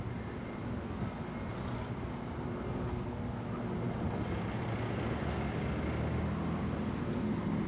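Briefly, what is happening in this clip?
City street traffic: a steady wash of passing cars.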